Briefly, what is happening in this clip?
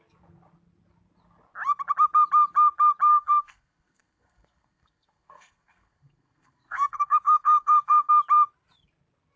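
Zebra dove (perkutut) calling.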